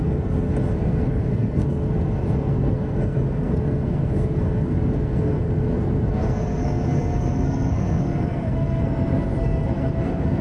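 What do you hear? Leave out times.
Airliner cabin noise: the steady rush of jet engines and airflow heard from inside the cabin, with a low steady hum and held tones.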